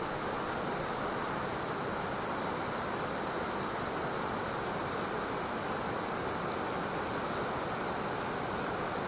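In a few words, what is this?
wind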